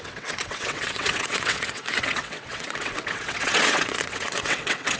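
Plastic packaging crinkling and rustling as it is handled and pulled off a new camera part, with a louder crackle just under four seconds in.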